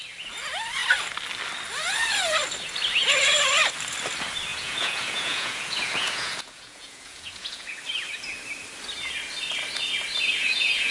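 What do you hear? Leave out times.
Woodland birds singing: arching, gliding phrases and runs of quick repeated high notes over a quiet outdoor background.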